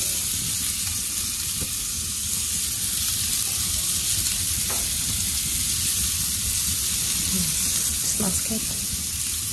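Thick beef steaks sizzling on the hot grates of a gas grill: a steady hiss with a low rumble underneath and a couple of faint ticks.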